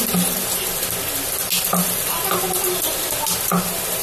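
Wooden rolling pin rolling out puri dough on a rolling board, with a handful of sharp knocks and clicks as the pin and board tap against each other, over a faint steady low hum.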